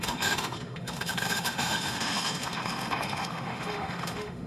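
An ear of field corn twisted by hand through a tube-type hand corn sheller, kernels rattling and clinking off the cob into the pan below for about four seconds, over a steady low hum.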